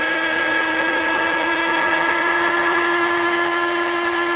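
IndyCar's Honda 3.5-litre V8 running flat out at steady high revs, heard from the onboard camera on the car: one high, even engine note that holds its pitch throughout.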